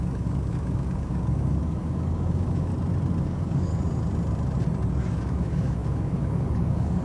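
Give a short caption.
Car driving at a steady speed, heard from inside the cabin.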